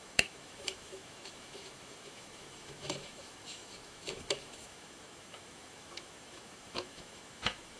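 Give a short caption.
Small plastic wire connectors on a metal engine model kit clicked together and the wires handled: scattered light clicks and taps.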